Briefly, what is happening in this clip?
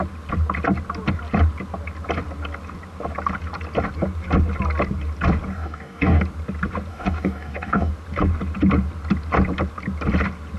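Small waves lapping and slapping against the hull of a small boat, picked up through a camera sitting on the bow deck: an uneven run of knocks and splashes over a low rumble.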